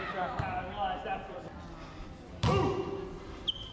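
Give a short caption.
A volleyball being served and hit back and forth in a rally.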